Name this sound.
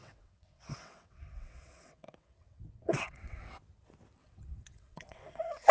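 dog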